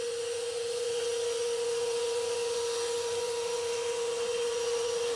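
Gaocheng GC-VC25L wet-and-dry vacuum cleaner running, a steady whine over the rush of air, as its hose sucks up dirt and small stones from a tiled floor. It is noisy with the sound of air, because it pulls air very fast.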